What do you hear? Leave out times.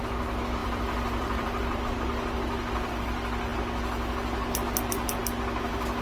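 A steady mechanical hum, with two short runs of quick, faint high ticks.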